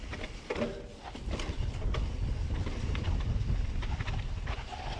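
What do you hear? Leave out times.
Mountain bike riding down a rooty dirt trail, heard from a camera on the rider: the tyres rumble over the ground while the bike's frame, chain and parts rattle and clack with many short knocks, over wind rumble on the microphone.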